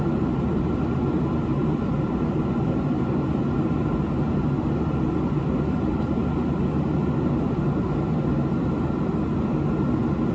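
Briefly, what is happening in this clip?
Steady cabin drone of a Boeing 737 airliner in flight, heard from a window seat: a low rumbling rush of engine and airflow noise with a faint steady whine above it.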